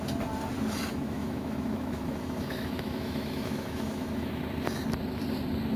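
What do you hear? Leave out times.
Mercedes-Benz Citaro Facelift city bus engine running with a steady low hum that grows gradually louder, with a few faint knocks or rattles.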